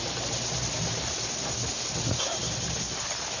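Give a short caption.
Heavy rain falling steadily, a constant hiss.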